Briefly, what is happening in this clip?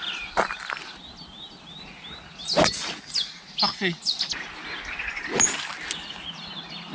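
Birds chirping and singing.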